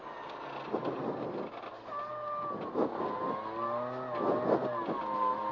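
Peugeot 106 rally car's engine, heard from inside the cabin. It is quiet and off the throttle for about two seconds as the car slows for an uphill hairpin. Then it revs up and down as the car is driven through the bend, with a few short knocks.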